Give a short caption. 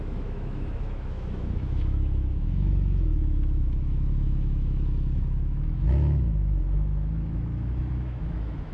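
Road traffic: cars passing on the road.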